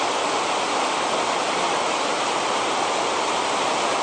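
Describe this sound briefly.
Steady rushing of ice and meltwater pouring down a cliff below a hanging glacier, as icefalls calve and avalanche.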